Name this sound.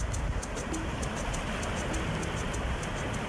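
ticking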